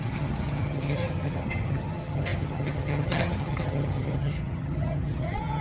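City street traffic in a jam: a steady low rumble of vehicles, broken by a few sharp knocks. A voice rises in pitch near the end.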